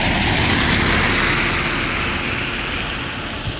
Sound effects > Vehicles
car rain 03
vehicle, rain, engine, car